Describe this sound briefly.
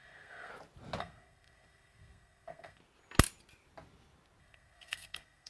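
Handling noise from hands working on a laptop on a silicone work mat: scattered light clicks and rustling.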